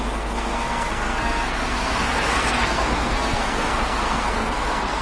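A panel van driving slowly past close by: steady engine and road noise with a low rumble.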